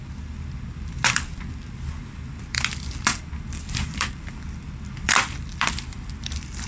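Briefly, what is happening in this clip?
Pumpkin rind and flesh cracking and crunching under hard-soled patent-leather loafers as they stamp on pumpkin halves. Several sharp cracks.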